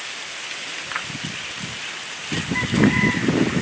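Outdoor rural ambience: a faint steady hiss, then from about two and a half seconds in a louder, uneven rustling rumble, with a brief thin chirp-like tone just before three seconds.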